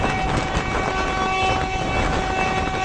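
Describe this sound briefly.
Moving train heard from an open coach door: running rumble and wind.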